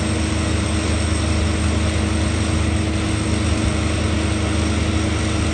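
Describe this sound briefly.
Loud, steady mechanical drone from background machinery, carrying several fixed tones.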